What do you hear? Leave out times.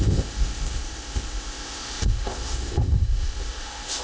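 Handling noise on the camera's microphone: low, irregular rumbling and bumps while the camera is moved.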